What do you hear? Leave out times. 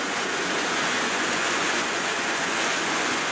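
Wheels of a small rail vehicle rolling along the old, overgrown rails of a disused railway line, making a loud, steady running noise.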